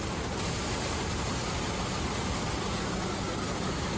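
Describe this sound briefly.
Engine-driven farm machinery running steadily. It starts abruptly and holds an even noise with a steady low engine note throughout.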